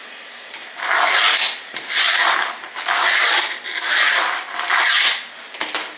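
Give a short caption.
Hand sanding.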